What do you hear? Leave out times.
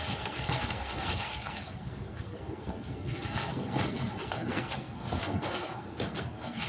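Cardboard boxes rustling and scraping against each other and against leafy branches as they are fitted over a small tree, with irregular crackles and a few quieter pauses.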